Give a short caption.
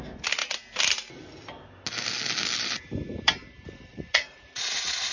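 Steel parts being worked: a run of loud clanks and knocks of metal on metal.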